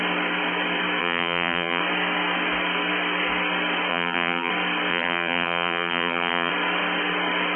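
Steady static hiss with a low hum and a few faint constant tones, cut off sharply in the upper range as on a narrow audio channel: an open feed carrying no voice.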